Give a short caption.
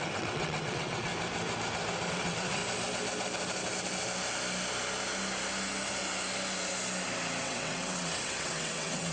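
Pro stock pulling tractor's turbocharged diesel engine running flat out under full load as it drags a weight-transfer sled. A loud, steady drone that climbs slightly in pitch as the pull goes on.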